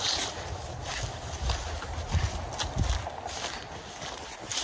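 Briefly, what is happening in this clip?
Footsteps walking through dry grass on open ground, an uneven run of steps over a steady low rumble.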